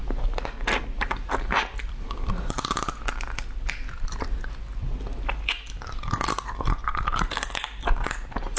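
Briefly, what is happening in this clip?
Close-miked eating of crab: shells cracking and crunching, with chewing and sucking at the meat. The sharp crunches come over and over throughout.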